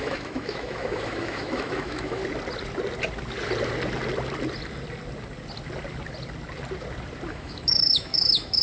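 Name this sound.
water splashing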